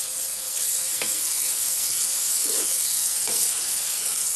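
Prawns and onion-tomato masala sizzling steadily in hot oil in a kadai while a perforated steel ladle stirs them. The ladle knocks against the pan twice, about a second in and again near three and a half seconds.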